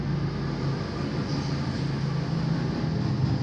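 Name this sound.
vehicle engine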